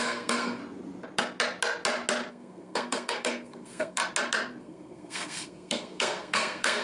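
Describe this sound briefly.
Hand chisel chopping and paring the waste out of a small dutchman (bow-tie) recess in wood.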